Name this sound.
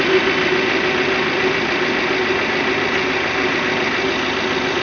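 train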